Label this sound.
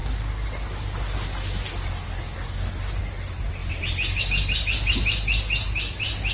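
bird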